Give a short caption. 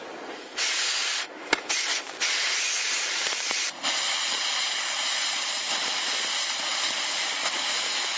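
Oxy-acetylene cutting torch hissing.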